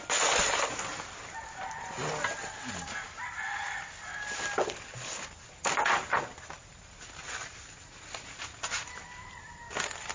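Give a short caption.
A rooster crowing in the background. Several sharp, loud knocks stand out above it.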